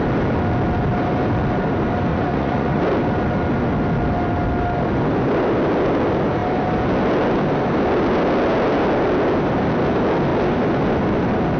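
Loud rushing airflow over the onboard camera of an XK A1200 RC plane in flight, with the steady whine of its electric motor. About five seconds in the whine stops, returns briefly a moment later, and then only the wind noise is left: the throttle is cut and the plane glides.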